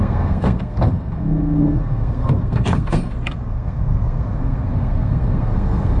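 Metal clanks from a semi-trailer's rear swing-door latch and lock bar as the opened door is handled and secured: a few sharp knocks about half a second in and a cluster around two and a half seconds in. Behind them is the steady low rumble of idling trucks.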